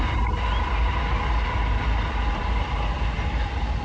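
Diesel-electric locomotive of a long passenger train rumbling past at low speed and moving away, with a faint steady whine above the rumble that fades.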